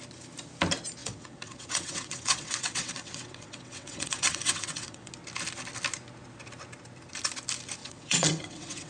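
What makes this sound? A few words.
water tap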